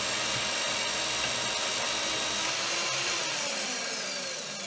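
Vevor portable metal-cutting bandsaw running through a cut in square tube with a steady whine. About three seconds in it is switched off and spins down, its pitch falling away. The blade goes "wong, wong, wong" as its welded seam passes through.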